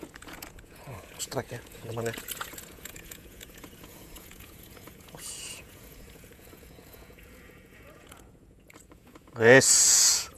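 Angler fighting a hooked fish from a small wooden boat: faint clicks and handling noise from the rod and reel, with a short rising exclamation about one and a half seconds in. About nine and a half seconds in comes a loud burst of splashing and a rising shout as the fish comes to the boat.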